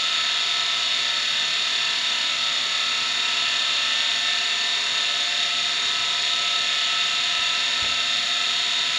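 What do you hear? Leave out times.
Seagate ST9235AG laptop hard drive spinning with a steady high-pitched whine.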